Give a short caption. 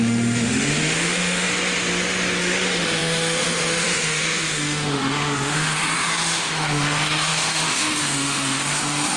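An Open Super Stock pulling tractor's turbocharged diesel engine runs flat out through a pull.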